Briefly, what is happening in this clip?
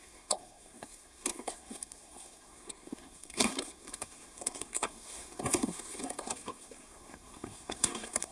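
Irregular patter and knocks of small live fish flapping on a plastic tarp and being dropped into steel bowls and an aluminium bucket.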